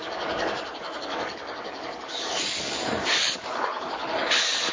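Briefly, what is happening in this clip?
EMD SD70ACe diesel locomotive idling while tied down, a steady engine drone.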